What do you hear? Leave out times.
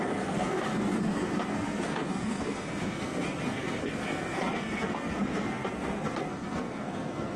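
LMS Fowler 3F 'Jinty' 0-6-0 tank engine working a train away, its steam exhaust beats quickening and growing louder as it nears, with a steady hiss of steam.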